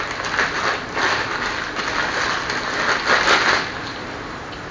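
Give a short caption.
Clear plastic bag crinkling and rustling in the hands as a power cord is unwrapped from it.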